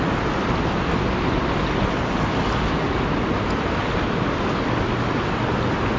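Steady rush of fast-flowing river current, with wind buffeting the microphone.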